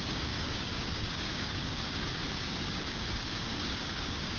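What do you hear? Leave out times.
River water pouring over a low concrete weir: a steady, loud rush of white water.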